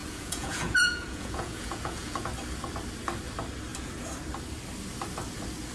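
Chopped cabbage being stirred and turned with a spatula in a frying pan over the heat, with a low sizzle and scattered light scrapes and clicks. About half a second in, a short ringing clink stands out as the loudest sound.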